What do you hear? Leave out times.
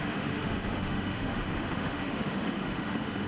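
Kubota DC-70 combine harvester's diesel engine running steadily while the machine cuts and threshes rice: a constant, even drone with a low hum.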